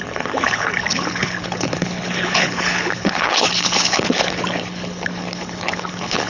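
Kayak paddles dipping and dripping in calm water, in light scattered splashes. A few louder sudden knocks and a brief rush of noise come just past halfway, and two sharp clicks near the end.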